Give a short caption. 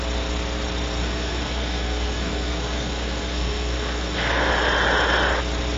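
Steady electrical mains hum with a faint hiss.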